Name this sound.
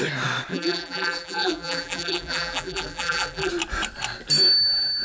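clock ticking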